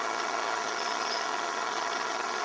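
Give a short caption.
Home-movie film projector running steadily, its motor and mechanism making an even, unchanging hum.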